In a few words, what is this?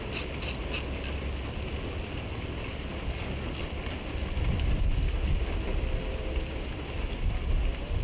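ratchet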